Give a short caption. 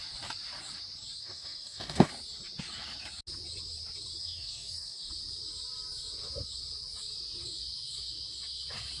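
Steady, high-pitched chorus of insects, with a few sharp knocks or taps now and then.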